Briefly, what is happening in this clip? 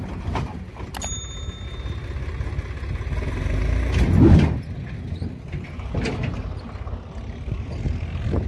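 Tractor engine running while its tipping trolley dumps a load of wet soil, with clods knocking and thudding down.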